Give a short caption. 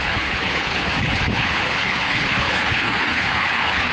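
Race cyclists passing on an open road, with a steady hiss of outdoor noise.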